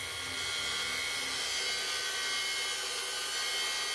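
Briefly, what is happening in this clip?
Steady high-pitched grinding whine of a power tool cutting metal and throwing sparks.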